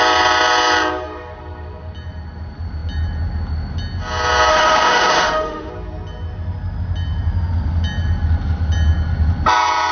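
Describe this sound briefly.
Freight locomotive air horn sounding four blasts.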